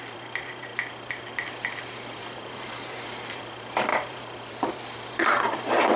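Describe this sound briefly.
Small glass paint jars clinking and a wooden stir stick tapping and scraping against glass while paint is mixed.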